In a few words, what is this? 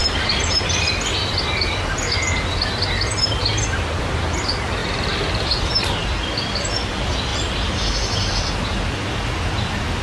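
bird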